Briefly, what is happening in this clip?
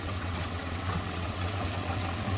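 Komatsu D31P bulldozer's diesel engine working under load, its note swelling and easing as it pushes.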